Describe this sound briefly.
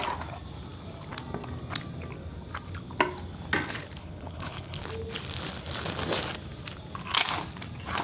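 Close-up crunching bites and chewing of a crisp fried snack held in the hand, in irregular crackly bursts.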